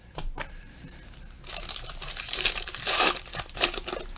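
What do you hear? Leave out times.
Foil wrapper of a 2020 Topps Chrome jumbo baseball card pack being torn open and crinkled by gloved hands.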